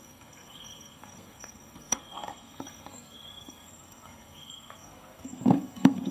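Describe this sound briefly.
Sharp metallic clicks from a multi-tool being handled.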